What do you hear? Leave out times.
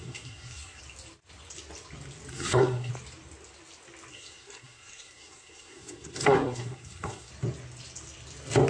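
Kitchen knife chopping taro corm on a wooden chopping board.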